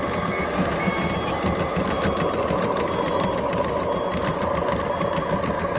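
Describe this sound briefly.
1/14-scale RC Komatsu wheel loader reversing: its steady motor and engine-sound running is overlaid by a repeating reversing beeper as it backs away from the dump truck.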